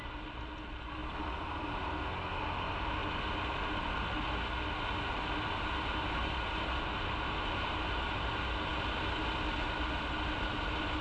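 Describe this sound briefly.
Motorcycle on the move.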